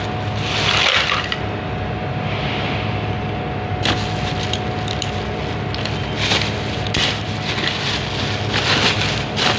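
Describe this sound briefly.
Plastic bags and wrapping rustling and crinkling as a bag of discarded things is rummaged through by hand, with irregular sharp crackles and small knocks. A faint steady hum runs underneath.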